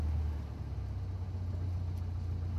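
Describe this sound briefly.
Cessna 152's four-cylinder Lycoming O-235 engine and propeller running at low idle power as the plane rolls out and taxis, a steady low drone heard from inside the cockpit.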